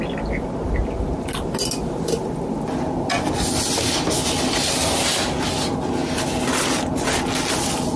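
A few light knocks and clinks, then the soft rustle of a paper cake box being folded and handled.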